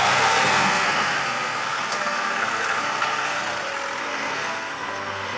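Kubota M6040 tractor's diesel engine running, louder at first and easing off about one and a half seconds in. A few sharp clicks come in the middle.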